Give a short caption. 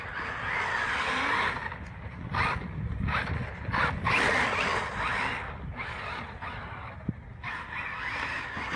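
Radio-controlled Carisma M48 Porsche 959 driving on snowy pavement.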